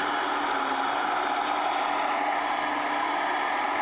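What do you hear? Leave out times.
Scale RC excavator's sound module playing a diesel engine running steadily.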